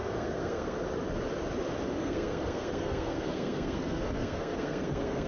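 Steady rushing of a mountain stream's flowing water, an even noise with no breaks.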